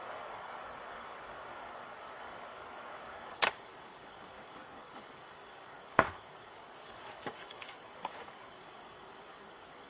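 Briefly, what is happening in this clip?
Steady high-pitched chorus of evening insects, with a handful of sharp clicks and knocks from a metal hive tool prying and tapping at the wooden hive boxes to lift off the honey super.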